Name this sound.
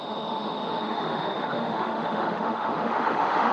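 vehicle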